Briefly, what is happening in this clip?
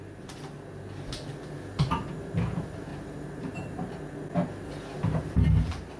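Kitchen handling sounds while a hot drink is made.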